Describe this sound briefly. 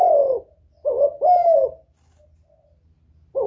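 Spotted dove cooing over and over, the kind of decoy dove's call used to get newly caught wild doves to start cooing.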